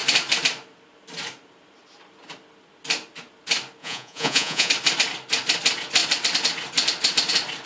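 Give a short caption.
Olympia Reporter electric typewriter being typed on: a loud racket of rapid key strikes in runs, with a steady hum underneath.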